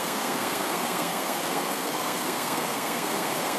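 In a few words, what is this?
rain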